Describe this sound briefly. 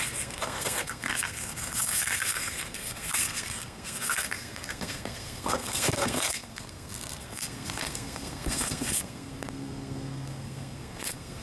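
Plastic film and paper packaging from an iPad 2 box crinkling and tearing as it is handled.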